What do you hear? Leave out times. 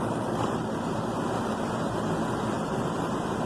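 Carrier rooftop AC unit running in cooling with one condenser fan on and the other cycled off by its fan cycle switch to hold up head pressure in cold weather: a steady fan and compressor hum.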